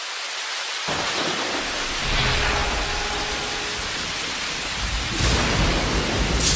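Stormy weather: strong wind buffeting the microphone, with rain. It starts about half a second in and swells in heavy gusts twice.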